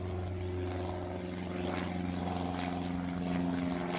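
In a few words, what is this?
propeller airplane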